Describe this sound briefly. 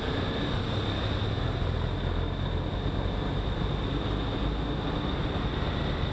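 Motorcycle riding in slow, heavy truck traffic: a steady low rumble of engine and road noise.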